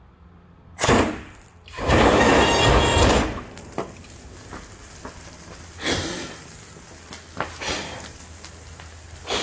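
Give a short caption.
A homemade methanol flamethrower firing.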